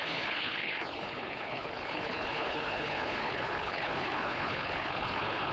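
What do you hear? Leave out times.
Paddy thresher running steadily with a loud, even mechanical noise as rice straw is fed through it.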